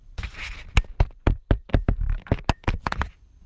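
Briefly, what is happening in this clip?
Camera handling noise.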